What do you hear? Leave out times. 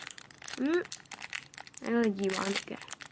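Thin clear plastic bag crinkling as hands turn and open it, a run of small crackles.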